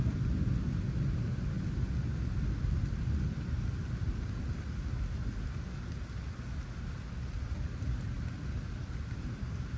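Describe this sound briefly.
Steady rain falling.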